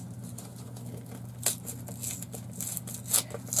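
Light rustling and small scattered clicks of packaging being worked open by hand, with a sharper tick about one and a half seconds in and another near the end, over a steady low hum.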